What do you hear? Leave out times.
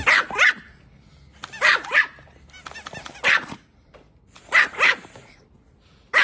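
Pomeranian barking.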